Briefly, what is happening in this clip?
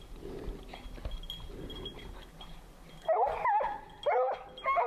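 Hunting hounds baying on a bobcat track.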